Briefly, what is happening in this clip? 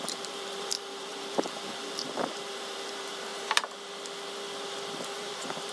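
Small Phillips screwdriver working the little screws out of an aluminium kart-engine reed cage: scattered light clicks and scrapes of metal on metal.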